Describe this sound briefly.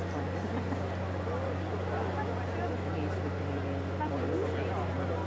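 Spectators chattering in the stands, several voices at once but no clear words, over a steady low hum.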